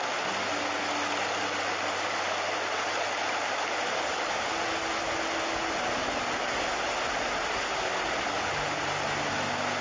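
River water rushing steadily over rocks and through shallow rapids, with a faint low hum underneath that shifts in pitch now and then.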